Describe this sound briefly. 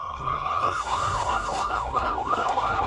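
Siren sounding.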